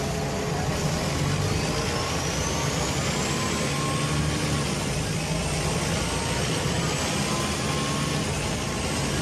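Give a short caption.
Mercedes-Benz O345K articulated bus's OM447hLA straight-six diesel running steadily through a burst exhaust.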